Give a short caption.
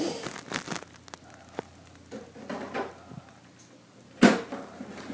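Home inkjet printer being worked at by hand, its plastic parts clicking and knocking and paper rustling, as a paper jam is cleared.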